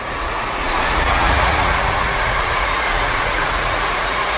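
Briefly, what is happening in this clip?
A South Western Railway third-rail electric multiple unit passing through the station, steel wheels running on the rails. A thin steady whine comes first.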